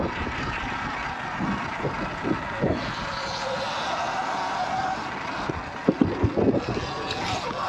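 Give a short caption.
Sur-Ron electric dirt bike being ridden over grass and dirt: continuous rushing wind and riding noise.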